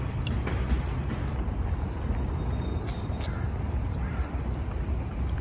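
Steady low rumble of wind on a phone microphone while riding over asphalt, with a few faint clicks.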